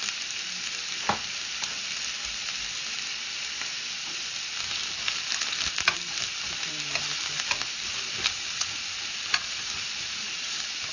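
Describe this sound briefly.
Onion, carrots and snap peas sizzling in hot olive oil in a stainless steel frying pan: a steady frying hiss throughout. Scattered sharp clicks and taps come from pieces dropping into the pan and a metal spoon stirring against it.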